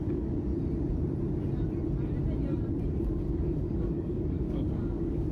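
Steady jet-airliner cabin noise in flight, heard inside the cabin by the wing: an even rush of engine and air noise with a strong low hum. Faint voices come through now and then.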